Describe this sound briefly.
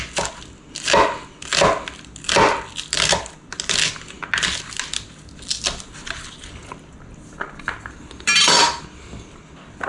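Chef's knife chopping green onions on a plastic cutting board.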